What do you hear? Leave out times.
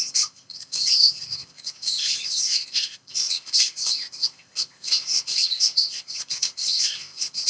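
Masked lovebirds (green personata) chattering: a near-continuous stream of rapid, high-pitched chirps.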